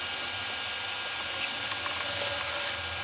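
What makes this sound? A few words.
room tone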